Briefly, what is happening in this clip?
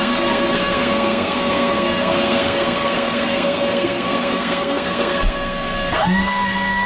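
Steady whir of a fan and shop vacuum running.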